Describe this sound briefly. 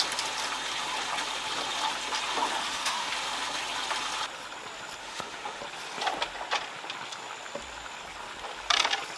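Steady rushing noise like running water, with scattered clicks and rustles.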